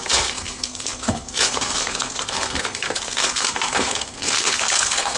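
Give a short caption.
Plastic packaging crinkling and crackling as skateboard wheels are pulled out of it by hand.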